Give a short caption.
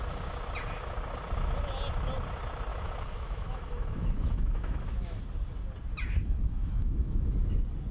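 Gulls calling repeatedly over the water, with wind rumbling on the microphone.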